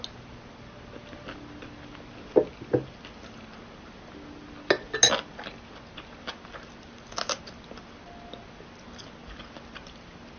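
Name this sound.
cutlery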